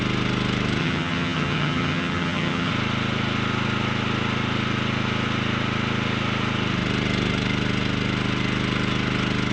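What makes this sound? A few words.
generator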